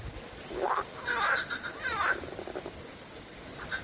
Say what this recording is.
Croaking frogs in a pond. Recorded with mobile phone.